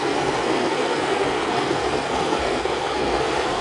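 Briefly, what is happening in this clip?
Water of a clear mountain stream rushing steadily over a small cascade of rock ledges.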